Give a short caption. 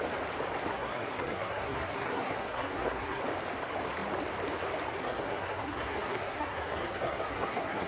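Small trout stream rushing over rocks in a shallow riffle beside concrete culvert walls: a steady, even rush of water with no breaks.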